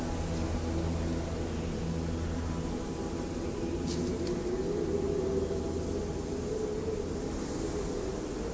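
Steady low hum of a car driving, with a tone that rises slightly about four and a half seconds in.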